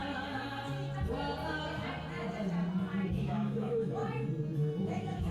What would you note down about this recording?
karaoke, Birds singing, Group of elderly people singing, Traffic Sound, Zoom H4n +Rode NT4